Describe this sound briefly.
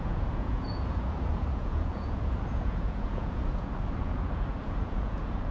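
Steady city-street traffic noise, a continuous low rumble of road vehicles, with a few faint high chirps.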